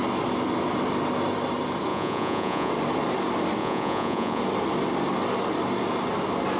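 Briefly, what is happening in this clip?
Stainless-steel cassava flour mill running steadily as it grinds, a loud continuous machine noise with a constant low hum.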